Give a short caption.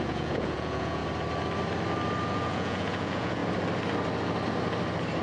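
2009 NABI 416.15 transit bus with a Caterpillar C13 ACERT diesel and ZF Ecomat automatic transmission, running under way as a steady diesel drone.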